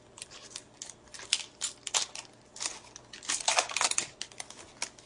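A shiny foil trading-card pack wrapper torn open and crinkled by gloved hands: a run of short crackling rips, thickest a little past halfway.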